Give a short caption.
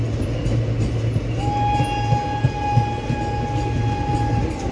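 Passenger coaches of an Indian express train rolling past at speed: a steady rumble of wheels on rail.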